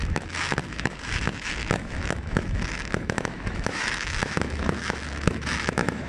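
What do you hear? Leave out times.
Fireworks display.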